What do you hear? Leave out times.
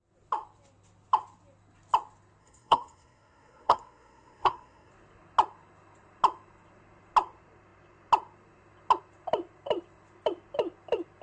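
Recorded bird-trapping lure call, sold as a fowl ('gà') call, played through a small amplifier and loudspeaker.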